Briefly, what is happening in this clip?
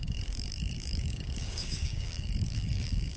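Shimano Vanford spinning reel ticking rapidly and steadily while a heavy smallmouth bass pulls hard against the line.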